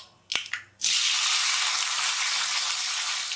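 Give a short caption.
Mustard and cumin seeds in hot oil crackling with sharp, separate pops.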